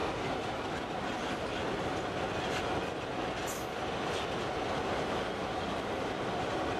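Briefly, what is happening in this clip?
A long freight train of open wagons rolling past close by, behind a GM diesel locomotive, with a steady rumble and clickety-clack of the wheels over rail joints and a few sharper knocks.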